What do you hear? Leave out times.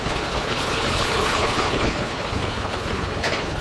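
Motorcycle on the road in traffic: continuous engine and road noise.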